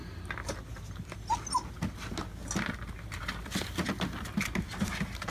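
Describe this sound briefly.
German Shepherd puppies playing and scuffling in a plastic kiddie pool: scattered clicks and taps of paws and toys on the plastic.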